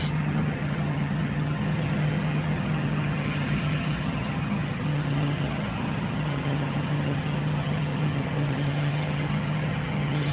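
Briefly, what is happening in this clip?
Steady low mechanical hum, unbroken and even in level, with a fast low pulsing under it.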